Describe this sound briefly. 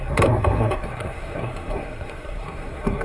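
Muffled rushing and gurgling of water heard through an underwater camera housing.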